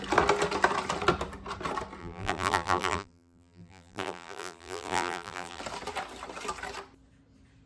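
Metal spoon stirring liquid in a plastic mixing bowl, a fast run of clicks and scrapes against the bowl. It comes in two spells of about three seconds each, with a pause of about a second between them.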